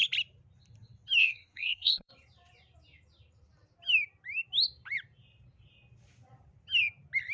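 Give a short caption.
Long-tailed shrike (cendet) singing.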